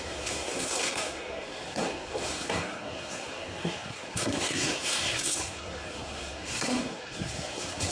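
Polystyrene foam packing being pulled out along the side of a cardboard box: irregular rubbing, scraping and knocking of foam against cardboard and plastic wrap. There is a busy stretch of handling noise around the middle, and it is loudest about five seconds in.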